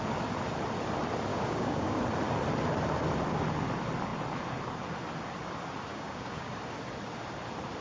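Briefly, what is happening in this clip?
Outdoor street ambience.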